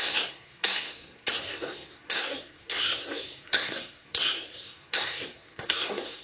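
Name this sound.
spatula stirring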